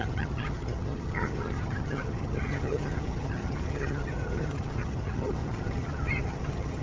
dry leaves of a willow (?) tree rustling in the wind
the city, the country & me: february 8, 2014
Berlin, Germany